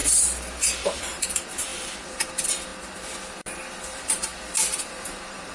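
Irregular metallic clicks and taps of a hand tool working on a bare engine block and cylinder head, with one sharper tap near the end.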